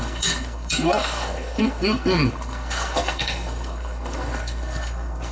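A metal spoon stirring and scraping through chicken and vegetables in an enameled cast-iron pot, with a few sharp clicks of the spoon against the pot.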